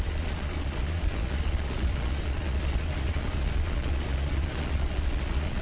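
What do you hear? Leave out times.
Steady low rumble of vehicle noise, continuous and unbroken.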